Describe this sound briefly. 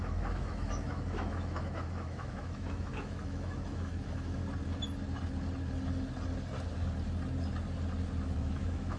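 Heavy diesel-engine running sound of radio-controlled construction models, steady with a fast, even knocking beat.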